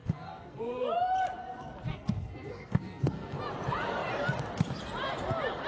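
Indoor volleyball court sounds: athletic shoes squeaking on the court floor and a volleyball knocking on the floor several times, over crowd noise in the arena that grows louder in the second half.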